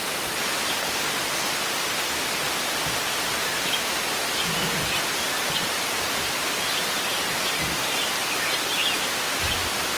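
Forest ambience: a steady, even hiss, with faint scattered high bird chirps from about four seconds in.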